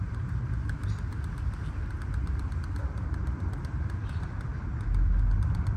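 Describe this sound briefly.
Pet lovebirds.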